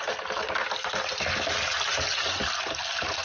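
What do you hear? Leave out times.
Water pouring in a steady stream into a small plastic toy bathtub, splashing onto plastic toy figures and foamy water, with many small crackles.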